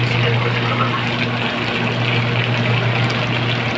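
Vegetables in coconut-milk sauce simmering in a metal pan, a steady bubbling hiss, over a steady low hum.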